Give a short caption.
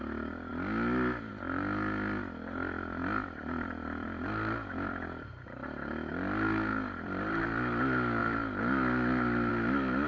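Honda XR 250 Tornado dirt bike's single-cylinder four-stroke engine, bored out to 280 cc with a ProTork Powercore exhaust, revving up and down under load on an uphill trail.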